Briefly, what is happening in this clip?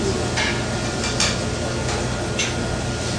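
Metal utensils and cookware clinking and scraping, about six light separate clinks, over a steady room hum.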